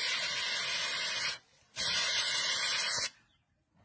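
A loud hiss sounds twice, each lasting over a second, with a short break between.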